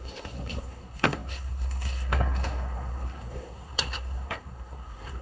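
Close-miked hands handling bananas, reaching for and pulling at the bunch, with several sharp clicks and taps. The loudest click comes just under a second in and another about three and a half seconds in, over a low rumble in the middle.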